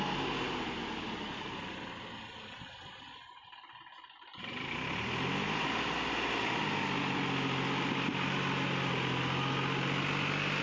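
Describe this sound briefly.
New Holland 4710 4WD tractor's three-cylinder diesel engine running hard as it pulls a trolley loaded with river sand through soft sand. The engine note bends in pitch a few times.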